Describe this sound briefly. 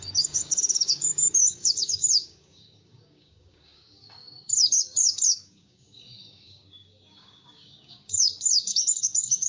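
Caged white-eye (pleci) singing in rapid-fire 'nembak' bursts of fast, high chattering notes.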